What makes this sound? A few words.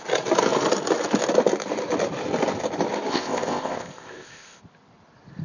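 scraping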